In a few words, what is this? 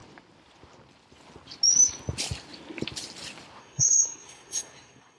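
dog whistle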